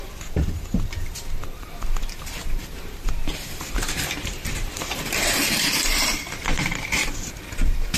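Firewood sticks being handled and fed into a mud cooking stove: scattered knocks and clicks of wood on wood and clay, with a longer scraping, rustling stretch about five seconds in.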